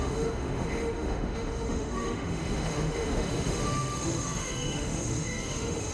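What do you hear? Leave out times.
Steel wheels of a Kawasaki R211A subway train squealing on the sharp curves of the yard track, several high squeal tones wavering and overlapping over the steady rumble of the rolling cars.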